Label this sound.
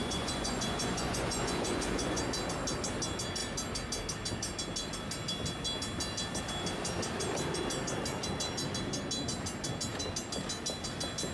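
train whistle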